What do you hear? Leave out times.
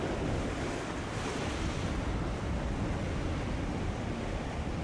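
Rough surf washing and breaking against a rocky shore, with wind buffeting the microphone.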